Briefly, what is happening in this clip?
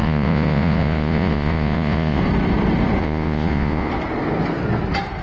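Traffic noise.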